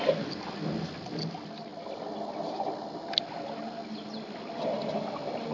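African elephants drinking at a waterhole close by: irregular sloshing and splashing of water as their trunks draw up and squirt water. A single sharp click about three seconds in.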